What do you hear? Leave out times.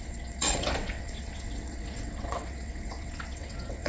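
Wooden spoon stirring diced salmon ceviche in its lemon juice in a glass bowl: faint wet sloshing.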